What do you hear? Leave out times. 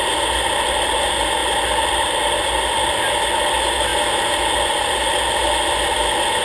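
Aircraft engine and propeller noise inside the cockpit: a steady drone with several held tones and no change in power.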